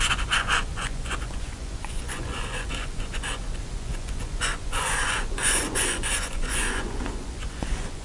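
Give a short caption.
Sharpie permanent marker tip scratching faintly across paper in runs of quick colouring strokes, with short pauses between runs.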